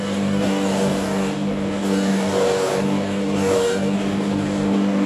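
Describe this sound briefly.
A motor running at one steady speed with a constant hum, with uneven rushes of noise over it.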